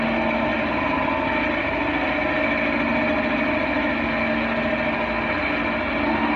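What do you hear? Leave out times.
Cordless drill running steadily with a carbide bit grinding through the wall of a water-wetted glass liquor bottle, the hole nearly through.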